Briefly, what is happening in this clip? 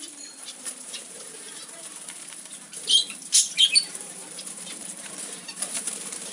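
Budgerigars and cockatiels fluttering their wings as they shift and fly about a wire aviary, with scattered sharp clicks and scratches of beaks and claws picking at raw corn cobs.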